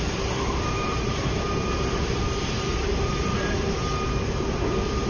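Steady background hum of a factory workshop, with a faint high tone sounding on and off through the middle.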